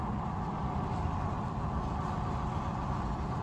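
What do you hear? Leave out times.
Steady driving rumble and road noise from a pickup truck moving alongside a rolling coal train of loaded hopper cars.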